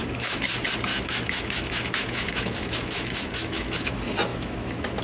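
Rubbing strokes on a circuit board, about three a second, thinning out near the end, as vinegar is scrubbed off with alcohol after treating corrosion from leaked battery acid.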